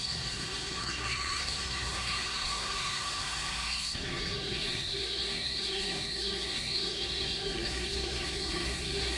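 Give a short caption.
Angle grinder trimming a cow's hoof, its motor running with a steady high hum.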